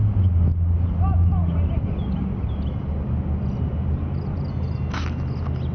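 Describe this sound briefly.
Steady low hum of a Newark Light Rail car.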